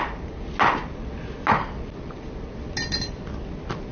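Kitchen knife slicing through a banana and knocking on a wooden cutting board: three sharp knocks, a little under a second apart. Near the end, a brief light clink of glass.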